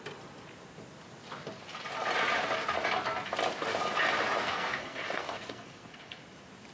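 Coal clattering down a hopper chute into a steam locomotive's bunker: a dense rattle of lumps that starts about two seconds in and dies away after about five and a half seconds.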